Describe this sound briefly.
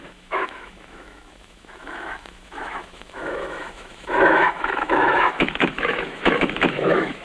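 Dog-like growling and barking from a creature in irregular bursts, with pitch that bends up and down and a couple of quieter pauses.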